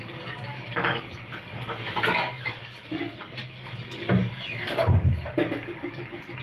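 About five irregular clinks and knocks against a large aluminium cooking pot as sliced onions are added to the oil in it.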